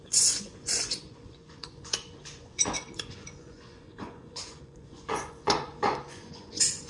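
Close-up eating sounds: a string of short wet smacks and sucks as sauce-covered fingers are licked clean, with food being handled in a glass bowl of seafood boil sauce.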